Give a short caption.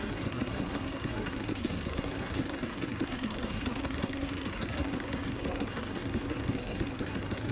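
KTM 300 XC-W's two-stroke engine running at low revs on the trail.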